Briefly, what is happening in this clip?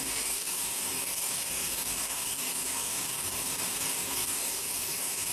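Band sawmill running, its blade ripping a rengas log lengthwise into planks with a steady, hissing whine.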